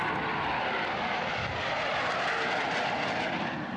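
Four US Navy F/A-18 Hornet jets in diamond formation passing low overhead: a loud, steady jet roar whose whine falls in pitch over the first second as they go by.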